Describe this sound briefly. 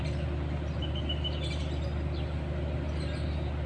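Diesel locomotive of the standing Serayu passenger train idling with a steady low hum.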